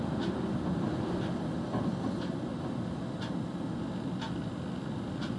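Steady low rumble of road traffic and idling car engines, with a light tick repeating about once a second.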